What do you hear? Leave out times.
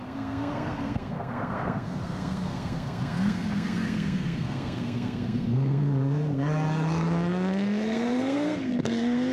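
Turbocharged inline five-cylinder engines of Audi Quattro rally cars at full throttle, the pitch climbing and dropping again and again as they accelerate through the gears and lift off. Several separate passes follow one another with sudden changes in sound between them.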